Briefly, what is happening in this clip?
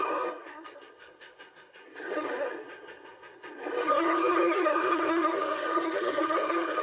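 Southern Railway 4501's Central of Georgia six-chime steam whistle blowing a series of long blasts with one short toot between them. Between blasts the rhythmic exhaust beats of the working steam locomotive can be heard.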